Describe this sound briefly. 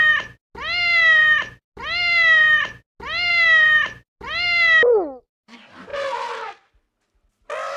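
A cat meowing.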